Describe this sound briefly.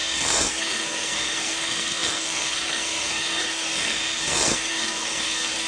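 A cordless rechargeable hand mixer's small motor runs steadily with a whine, its whisk whipping cream in a bowl.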